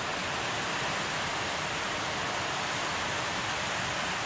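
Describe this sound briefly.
Heavy rain falling on a sheet-metal carport roof and the ground around it, a steady, dense hiss.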